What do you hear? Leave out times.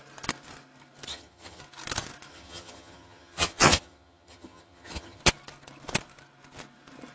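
Packaging tape being pulled off its roll and handled to seal the gaps around a window air conditioner.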